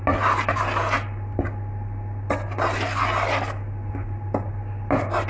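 Metal spoon stirring flour into a thick fruit-and-syrup mixture in a stainless steel pot: soft scraping and rubbing strokes in a few spells, with light clinks of the spoon against the pot.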